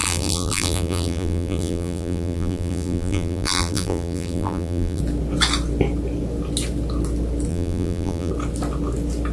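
Eating sounds: soft chewing, with a spoon clinking and scraping against a plate a few times, the sharpest clink about three and a half seconds in.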